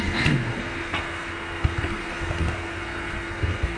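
Computer keyboard typing, scattered light key clicks over a steady electrical hum, with one short sharp sound right at the start.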